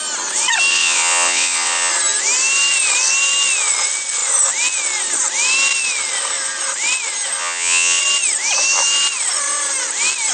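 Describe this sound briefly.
Electric angle grinder with a cut-off disc cutting through a steel wheel hub.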